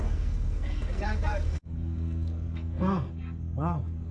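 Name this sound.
boat engine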